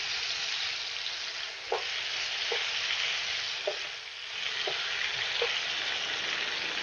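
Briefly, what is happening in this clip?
Pangas fish pieces frying in oil in a nonstick frying pan, a faint steady sizzle, with a few light taps of a wooden spatula as the pieces are turned over.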